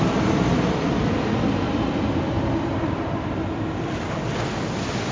Faro - Portugal
Ambiance plage
Portugal, 6 October, 15:30